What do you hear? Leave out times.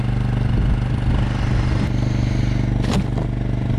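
A boat engine running steadily with a low, even hum, with brief voices calling out now and then and a few sharp knocks.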